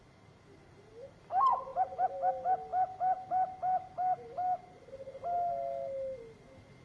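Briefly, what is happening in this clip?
Zebra dove (perkutut) cooing.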